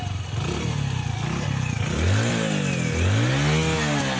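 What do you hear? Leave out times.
Hero Passion XPro's 110 cc single-cylinder engine running on its stand and heard at the exhaust silencer, idling with three short throttle blips where the pitch climbs and falls back.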